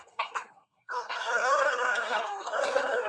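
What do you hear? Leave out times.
Pelung–Bangkok crossbred chickens clucking and calling continuously.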